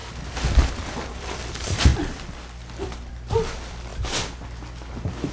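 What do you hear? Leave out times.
Plastic wrapping crinkling and rustling as it is pulled off a rolled foam mattress that is being unrolled, with a few sharper crackles or thumps.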